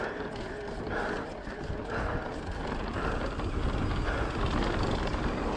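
Mountain bike ridden down a rough, rocky trail: tyres running over dirt and rocks, with the bike rattling over choppy ground and a low rumble that builds over the second half.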